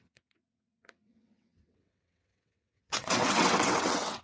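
A few faint ticks, then, about three seconds in, a car tyre rolls over crisp waffle cones and crushes them in a loud, dense crunching crackle lasting just over a second.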